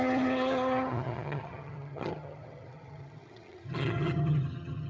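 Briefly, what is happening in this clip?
Car engine revving hard in repeated blips.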